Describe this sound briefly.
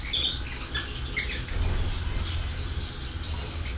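Small birds chirping, many short calls and quick trills overlapping, over a steady low hum.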